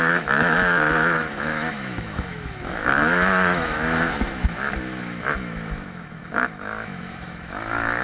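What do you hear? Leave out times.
Yamaha YZ250F's single-cylinder four-stroke engine with an FMF slip-on exhaust, heard from a helmet camera.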